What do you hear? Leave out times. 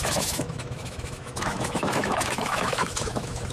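Rubbing and scraping from hand work on chainsaw parts, going in uneven strokes with a few sharp knocks.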